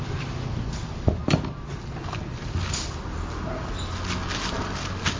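Two sharp knocks about a second in, during cleaver work on a pineapple, then the crinkling of a thin plastic produce bag being opened, over a steady low background rumble.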